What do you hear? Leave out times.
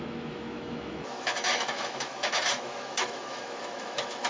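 Steel square tubing and magnetic welding squares being set down and shifted by hand on a steel welding table.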